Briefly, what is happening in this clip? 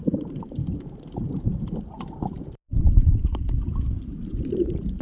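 Muffled underwater sound picked up by a submerged camera: a low rumble of moving water with scattered clicks and crackles.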